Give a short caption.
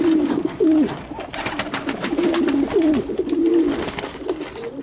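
A flock of fantail doves and pigeons cooing continuously, many low, wavering coos overlapping, with scattered flurries of wing flaps.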